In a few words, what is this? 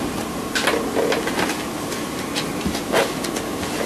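cat paws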